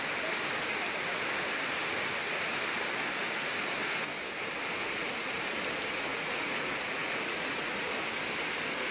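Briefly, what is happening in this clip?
Heavy rain pouring steadily in strong wind, a dense, even hiss.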